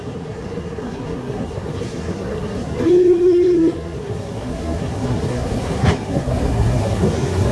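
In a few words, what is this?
steam train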